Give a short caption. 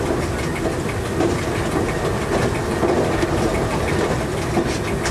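MAN metre-gauge diesel railcar running along the track at speed, heard from inside the driver's cab: a steady engine drone with wheel-on-rail noise and frequent short clicks and rattles.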